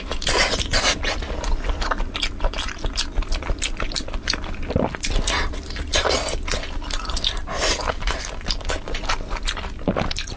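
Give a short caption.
Chewing and biting of thick slices of raw salmon, a continuous run of quick, sharp mouth clicks.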